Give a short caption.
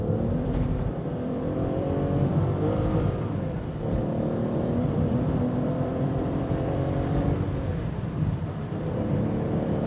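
Aston Martin DB9's 5.9-litre V12 accelerating hard through a six-speed manual, heard from inside the cabin.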